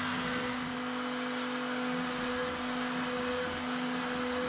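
Carbide 3D router spindle on a Shapeoko 3 XXL CNC running with a steady hum while the machine mills countersunk screw holes in its wasteboard.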